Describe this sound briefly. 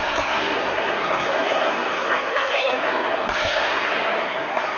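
Ice hockey rink sounds.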